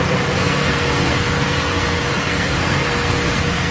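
Steady hum of an idling vehicle engine, with a faint steady tone over it.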